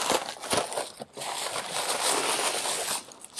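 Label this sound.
plastic bag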